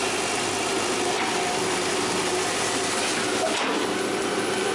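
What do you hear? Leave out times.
Hitachi EX120 hydraulic excavator's diesel engine running under load, with repeated knocks and scraping as its steel bucket digs and pushes soil.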